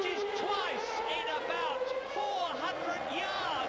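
Excited male TV commentary over the steady, slowly rising whine of Formula One car engines at racing speed.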